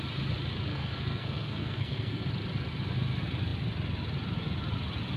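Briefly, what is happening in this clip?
Small motorcycle engine running steadily at low speed as it is ridden.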